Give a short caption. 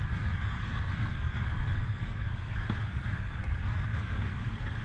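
Wind buffeting the microphone of a windsurfer's action camera: a steady heavy rumble. Under it is the hiss of water rushing past the board as it sails over chop.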